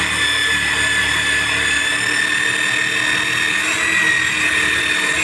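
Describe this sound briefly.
Electric drill spinning a buffing wheel against the rubber inner liner of a tubeless car tyre, roughening the area around the cut so a patch can be fitted.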